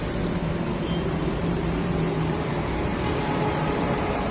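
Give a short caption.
Steady traffic on a multi-lane city expressway: cars and trucks going by with a continuous low engine hum and tyre noise.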